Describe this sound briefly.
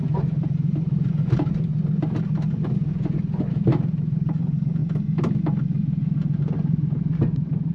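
1991 Honda Acty kei truck's small three-cylinder engine running steadily at low speed, heard from inside the cab.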